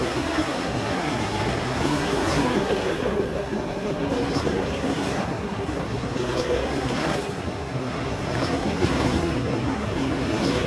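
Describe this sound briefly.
Freight train cars rolling past: a steady rumble of wheels on rail.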